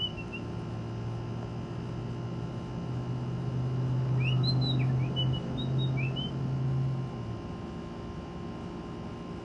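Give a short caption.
A person whistling short warbling phrases, with a northern cardinal singing runs of rapid, steeply falling whistled notes in between.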